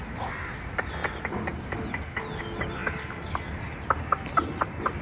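Chickens clucking: a run of short, quick clucks, with faint high chirps over them.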